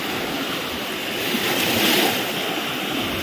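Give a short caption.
Small sea waves breaking and washing up a sandy beach.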